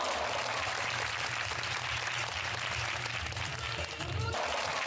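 A large audience clapping together in sustained applause, dipping briefly a little over four seconds in and then carrying on.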